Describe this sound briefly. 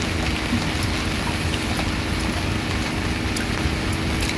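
Rain falling on the boat and the river, with scattered drop ticks over a steady hiss and a low hum underneath.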